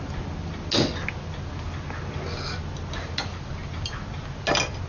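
Sprue nippers cutting a part from a plastic model kit sprue: one sharp snap about a second in, then a few fainter clicks of plastic parts being handled.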